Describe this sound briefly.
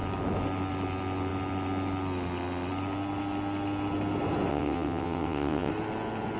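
Radio-controlled aircraft's motor heard from its onboard camera, with wind rushing past.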